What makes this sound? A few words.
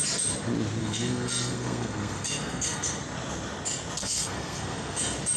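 metal clinking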